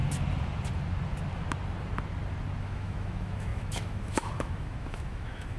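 A tennis serve: a few light ball bounces on the hard court, then one sharp racket-on-ball strike about four seconds in, the loudest sound, over a steady low rumble.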